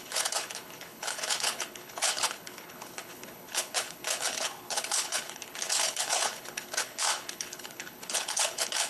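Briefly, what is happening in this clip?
An FII 3x3 speedcube lubricated with shock oil, turned fast with one hand: rapid plastic clicking and clacking in bursts with short pauses between groups of moves.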